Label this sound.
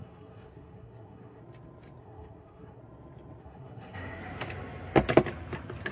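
impact driver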